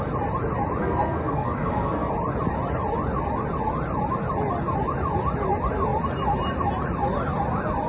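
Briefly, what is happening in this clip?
Muddy floodwater rushing in a loud, steady torrent, with a wailing tone rising and falling quickly over and over above it.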